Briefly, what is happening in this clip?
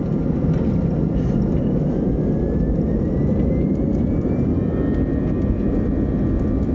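Airbus A320 jet engines heard from inside the cabin, spooling up for takeoff.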